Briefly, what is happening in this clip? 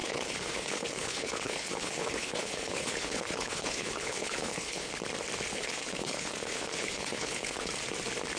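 Steady rain falling, with a dense patter of individual drops hitting a surface.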